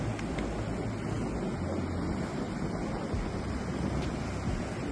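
Shallow surf washing in the shore break, a steady rush of water, with wind buffeting the microphone.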